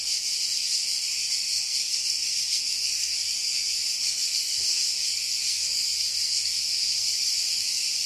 Cicadas surround us as we stand on a ancient stone bridge over the drying river bed.